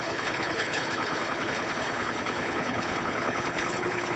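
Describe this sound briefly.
Two-wheel walking tractor's engine running steadily under load while mowing grass, with a rapid, even pulse.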